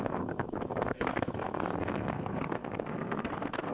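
Wind buffeting the camera microphone, a steady rumbling noise with no clear pitch.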